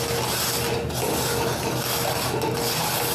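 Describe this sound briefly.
Red plastic cups slid and shuffled quickly over a wooden tabletop: continuous scraping and rubbing, with many light knocks as the cups are pushed about.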